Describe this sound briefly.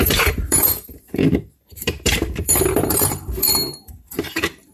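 Metallic clinks, rattles and knocks as long steel through-bolts are slid out of an air diaphragm pump's plastic housing and set down among loose nuts and washers. Many strikes ring briefly.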